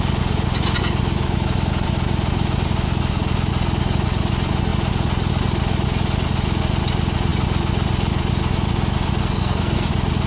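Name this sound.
tractor engine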